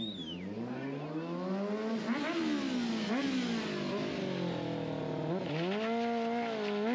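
Sport bike engine revved hard over and over, its pitch sweeping up and falling back several times, then held high and steady for about a second and a half around five and a half seconds in before dropping and rising again.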